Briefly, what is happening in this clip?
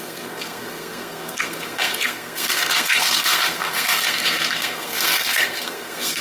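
Close-miked eating of fried chicken: crackly crunching and chewing of the breaded skin and meat.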